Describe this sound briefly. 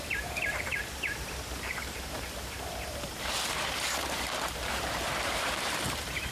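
Small birds chirping in short repeated bursts throughout.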